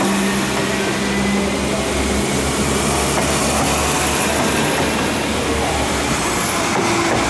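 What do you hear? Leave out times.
Northern Ireland Railways CAF-built diesel multiple unit moving past at close range. Its underfloor diesel engine runs with a steady low hum and the wheels click over the rail joints, the sound fading in the later part.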